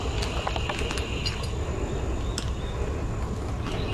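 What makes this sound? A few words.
crickets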